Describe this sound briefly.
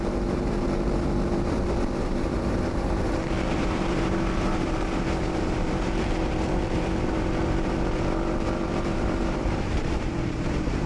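Sport motorcycle engine running steadily at highway speed.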